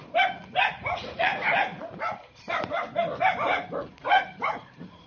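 Caged dogs barking repeatedly in short, quick barks, with a brief lull about two and a half seconds in.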